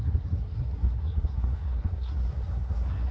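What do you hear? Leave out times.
Wind buffeting the microphone in a steady low rumble.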